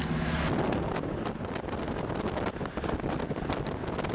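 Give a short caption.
Cabin sound of a moving Toyota: engine and road hum.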